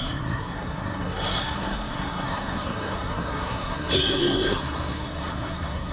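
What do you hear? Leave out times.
Steady road-traffic noise heard while riding along a city road: engine and road rumble.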